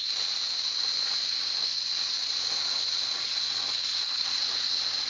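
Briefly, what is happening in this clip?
Handheld plasma cutter cutting half-inch abrasion-resistant steel plate: a loud, steady hiss of the arc and air with a high whine over a low hum.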